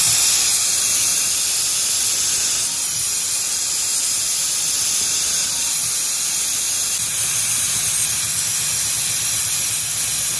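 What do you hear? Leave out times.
Cutting-oil coolant spraying from the lathe's flexible nozzle onto a spinning stainless steel rifle barrel while the tool turns the tenon: a steady, loud hiss that cuts in abruptly as the oil is switched on.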